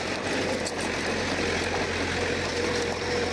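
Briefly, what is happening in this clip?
Komatsu crawler bulldozer's diesel engine running steadily under work, with a wavering hum over it.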